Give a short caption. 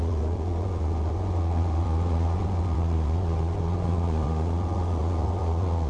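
Cessna 172's piston engine and propeller running steadily, a loud, even drone heard from inside the cockpit.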